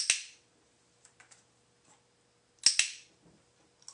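Dog-training clicker pressed twice, about three seconds apart, each press a sharp two-part click-clack. It is the marker for a correct response, followed by a food reward.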